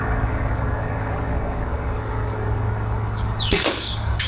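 A single shot from a .22 Crosman Nitro Venom gas-ram air rifle about three-quarters of the way in: one sharp crack over a steady low rumble. Under a second later comes a fainter second click.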